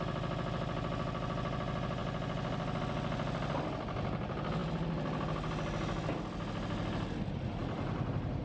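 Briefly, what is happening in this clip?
Diesel engine of a Goldoni Transcar 28RS utility tipper, a small Lombardini unit, running steadily throughout.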